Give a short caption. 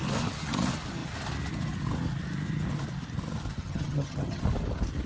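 Dirt bike engines revving up and down as riders ride a motocross track, in three short clips that cut off abruptly one into the next. The first clip has clear rises and falls in engine pitch; the last is a rougher, steadier running sound.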